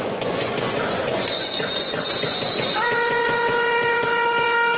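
Sports-hall buzzer sounding one long, steady horn note from about three seconds in, most likely marking the end of the first half. Before it a high whistle is held for about a second and a half, over constant noise from the court and crowd with many short knocks.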